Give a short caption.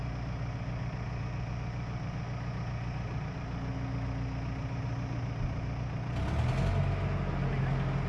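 Diesel engine of a self-loading concrete mixer running steadily, driving its freshly repaired hydraulic pump.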